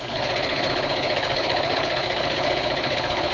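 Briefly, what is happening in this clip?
Sewing machine running at a steady speed, stitching a 1 cm seam along the edge of two layers of double-gauze fabric.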